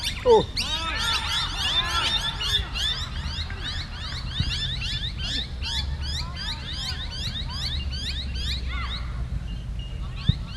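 Birds chirping continuously: rapid, overlapping rising-and-falling chirps at several pitches that thin out near the end. A brief, louder falling call stands out about half a second in.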